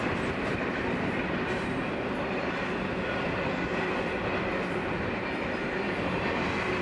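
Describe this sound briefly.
Double-stack intermodal container cars of a BNSF freight train rolling past: a steady rumble of steel wheels on rail with a running clatter of clicks.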